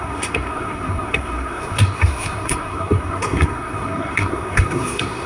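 Irregular light clicks and taps from small hand work on an angle grinder's internal parts, about a dozen sharp ticks spaced unevenly.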